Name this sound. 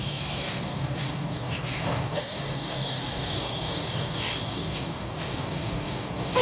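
dog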